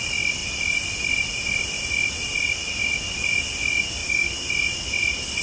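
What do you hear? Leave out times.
Night meadow insect chorus.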